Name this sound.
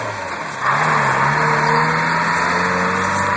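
diesel engine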